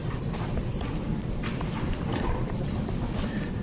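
Stylus tapping and dragging on a tablet screen while writing, a scatter of light irregular clicks over a low steady room hum.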